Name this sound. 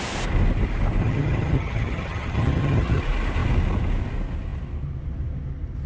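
waterfall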